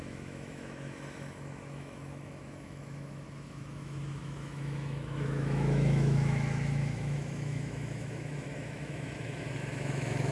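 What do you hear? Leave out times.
Motor vehicles passing one after another, each engine sound swelling and fading away, with a low engine hum between passes.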